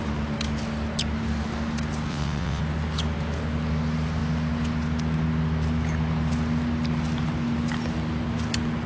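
A steady low engine hum, holding a few even tones that swell slightly midway, with scattered small sharp clicks over it.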